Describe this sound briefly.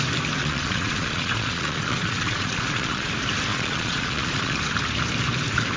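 Steady rush of running water, with a few faint ticks here and there.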